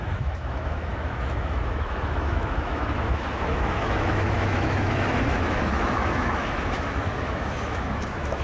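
A vehicle going by: a rushing noise that swells to a peak about halfway through and fades again, over a steady low rumble.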